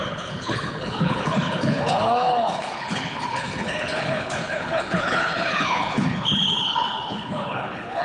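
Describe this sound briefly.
Floorball game sounds in an echoing sports hall: many short squeaks of players' shoes on the court floor, scattered clicks of sticks and ball, and players' shouts.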